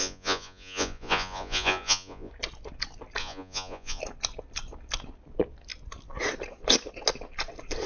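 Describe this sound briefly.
Close-miked chewing of braised beef: a man biting and chewing meat with wet, crunchy mouth sounds in irregular bursts.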